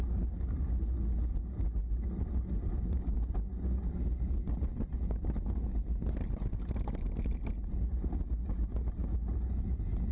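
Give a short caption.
Steady, loud wind rumble on the microphone of an action camera riding on a mountain bike, mixed with the rumble and small knocks of the bike rolling over a dirt and gravel trail.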